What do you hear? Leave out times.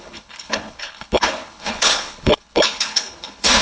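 Irregular sharp clicks and metallic knocks of a steel electrical breaker panel being worked by hand: the hinged door is opened, a breaker is switched, and the door is shut.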